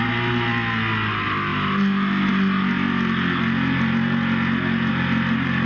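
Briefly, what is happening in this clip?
Ducati 1199 Panigale's Superquadro V-twin engine being ridden hard on track, heard from on the bike.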